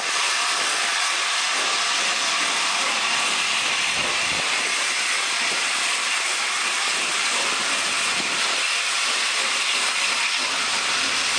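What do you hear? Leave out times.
LNER Peppercorn A1 No. 60163 Tornado, a three-cylinder 4-6-2 steam locomotive, pulling away from a stand with a loud, steady hiss of steam as it and its coaches run past over the rails.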